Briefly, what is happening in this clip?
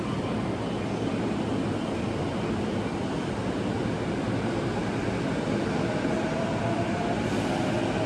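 JR Nambu Line E233-8000 series electric train running past close by: a steady rumble of wheels on rail.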